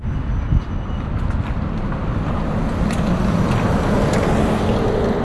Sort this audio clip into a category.
Sound effects > Vehicles